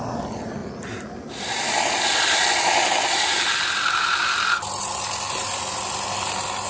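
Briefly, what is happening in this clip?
Wood lathe spinning a wood-and-epoxy bowl.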